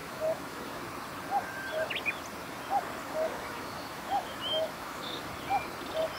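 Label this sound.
cuckoo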